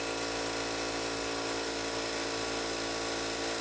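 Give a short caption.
Homemade double-acting steam engine running on compressed air, its exhaust puffing in a quick, even rhythm.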